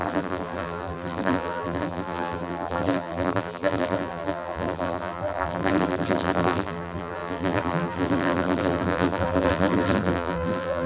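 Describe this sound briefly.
Mountain bike rolling fast down a gravel dirt road: tyres rumbling over the loose surface and wind buffeting the handlebar-mounted microphone.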